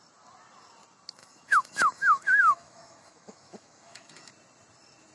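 Four quick whistled notes in a row about one and a half seconds in, each sliding down in pitch, the last with a short lift before its fall. Two faint knocks follow about a second later.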